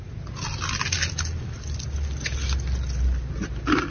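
People biting and chewing crisp battered, fried banana leaf: scattered faint crunches from about half a second in until near the end.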